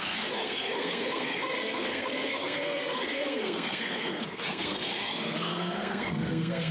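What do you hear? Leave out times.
Electric R/C monster truck motors whining and revving up and down in bursts, with tyres scrubbing on a concrete floor and a few sharp knocks from the truck landing or tumbling.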